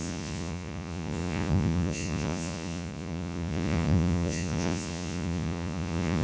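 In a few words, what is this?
transfer press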